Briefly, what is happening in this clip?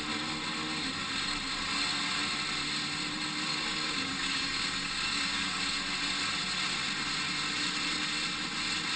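Rally car engine running hard at high revs on a special stage, recorded from the cockpit, its pitch stepping at gear changes.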